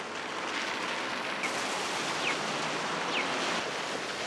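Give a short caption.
Steady hiss of heavy rain falling on wet pavement.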